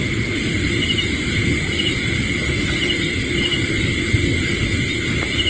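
Chorus of night insects: a steady, high-pitched trilling with evenly repeating pulses and short chirps now and then.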